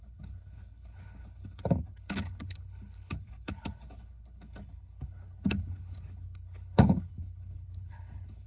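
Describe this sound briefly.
Socket, extension and ratchet clinking and knocking in scattered metallic clicks as the new M10 triple-square pinch bolt is run into the intermediate steering shaft's universal joint.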